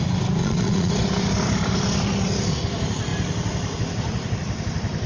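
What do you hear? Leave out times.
Motor scooters passing close by, their small engines running.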